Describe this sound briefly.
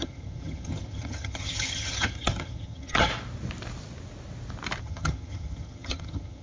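Plastic Blu-ray and DVD cases being handled: scattered clicks and taps as the cases are picked up, turned and set down.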